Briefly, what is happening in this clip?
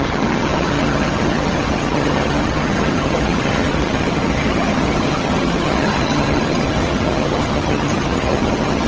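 Freight cars (tank cars and boxcars) rolling past at steady speed: a continuous rumble of steel wheels on rail, with a few brief faint high-pitched squeals.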